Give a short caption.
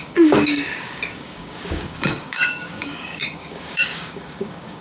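A metal spoon clinking a few times against ceramic bowls as mini marshmallows are scooped.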